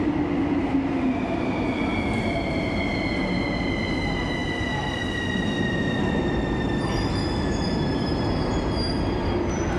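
Metro train pulling into an underground station: a loud rumble of wheels on the rails, with a whine that slowly falls in pitch as the train slows. High wheel squeals join in about two-thirds of the way through.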